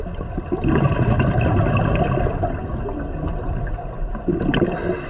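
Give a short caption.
Scuba diver breathing through a regulator underwater.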